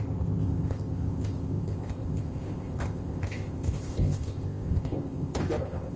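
Scattered light clicks and taps of fake plastic cockroaches being picked up and set down on a hard floor, with a slightly louder knock a little under four and a half seconds in, over a steady low hum.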